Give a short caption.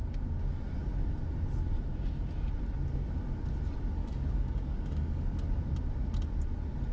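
Cabin noise of a 2010 Dodge Charger Police Package under way: a steady low engine and road rumble.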